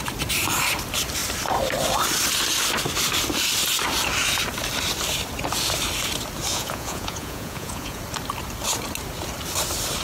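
Close-miked rustling of newsprint grocery ad sheets being handled and turned over. This is followed by sparse, faint scratches and ticks of a pencil on a notepad.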